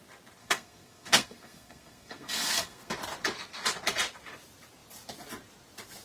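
Paper trimmer in use: sharp clicks as the blade is set on its rail, a short scraping swish of the blade sliding along the track to slice a thin strip off card stock about two seconds in, then light clicks and paper rustling as the card and offcut are handled.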